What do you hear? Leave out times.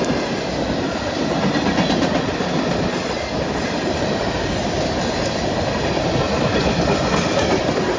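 Empty coal cars of a long freight train rolling past, a steady rumble and clickety-clack of steel wheels on the rails, swelling and easing slightly as the cars go by.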